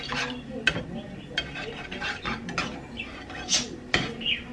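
A black plastic spatula scraping and tapping against a nonstick frying pan on a gas burner. The clicks and knocks are sharp and irregular, the loudest about a second in and near the end.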